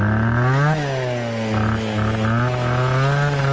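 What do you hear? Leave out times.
MBK 103 MVL moped's tuned 50cc two-stroke engine with an MR expansion-chamber exhaust pulling away and riding. Its revs rise and fall again and again.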